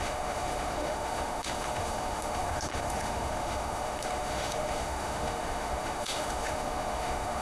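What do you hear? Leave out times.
Close-up mouth sounds of a person chewing chicken kosha and rice eaten by hand, with many short, sharp wet clicks scattered throughout, over a steady electrical hum.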